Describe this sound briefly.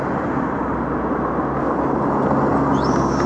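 Electric bike's motor whining as it pulls away from a stop, the pitch rising steadily with speed, dropping back and rising again, over heavy wind rush on the helmet microphone.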